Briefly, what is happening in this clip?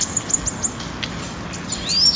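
Two bananaquits singing: a string of high, thin notes that sweep up and down.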